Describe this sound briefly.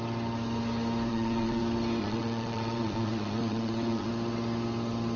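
Hydraulic power unit of a scrap metal baler running steadily: an even machine hum made of several steady tones, with no change in pitch or load.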